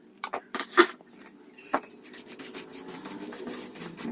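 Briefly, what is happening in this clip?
A brush scrubbing the solder side of a circuit board: a few clicks and knocks.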